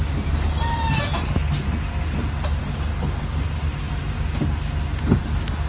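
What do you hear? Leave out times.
City bus engine idling with a steady low hum, heard from inside the cabin while the bus stands still.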